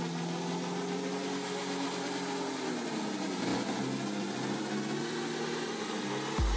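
Small hovercraft's engine and ducted fan running steadily, the pitch easing down about two and a half to three and a half seconds in as it slows and turns. Near the end a regular low thumping starts, about twice a second.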